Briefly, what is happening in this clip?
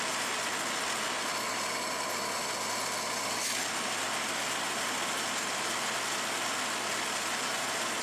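Metal lathe running at slow speed under power feed while a pinch-type knurling tool's two opposed rollers press a diamond knurl into a one-inch bar: a steady mechanical whir with faint steady high tones.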